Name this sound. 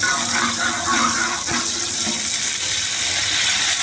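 frying oil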